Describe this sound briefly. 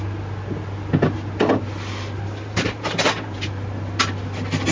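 Scattered knocks and taps on a wooden side-table box as wooden plugs are fitted into the screw holes in its top, over a steady low hum.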